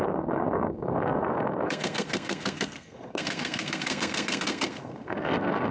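A belt-fed machine gun fires two bursts at about ten rounds a second: a short one of about a second, then a longer one of about a second and a half.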